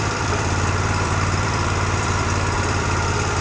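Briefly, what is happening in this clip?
Wood-Mizer hydraulic portable sawmill's engine running steadily, a constant low drone with no change in speed.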